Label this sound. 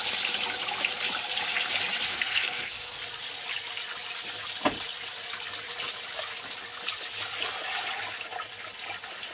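water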